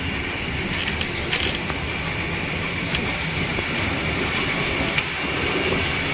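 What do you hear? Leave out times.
Steady rumble of a steam-hauled heritage train's carriage wheels running along the track, with scattered sharp clicks and rattles at irregular intervals, heard from inside a wooden carriage with its window open.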